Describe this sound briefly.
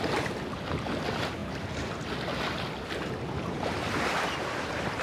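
Water rushing and splashing along the hull of a sailing catamaran under way, rising and falling irregularly, with wind buffeting the microphone.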